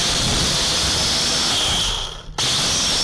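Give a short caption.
Small drone's electric motors and propellers, heard through its onboard camera: a loud whining hiss whose pitch wavers.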